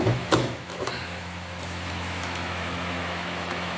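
Hotpoint tumble dryer door pushed shut, giving several sharp knocks and clicks within the first second, then the dryer running with a steady low hum after its new heater element has been fitted.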